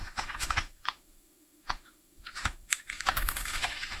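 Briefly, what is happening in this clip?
Guinea pig chewing celery.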